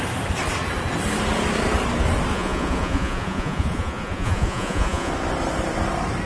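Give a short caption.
Outdoor ambience: a constant low rumble of wind buffeting the microphone.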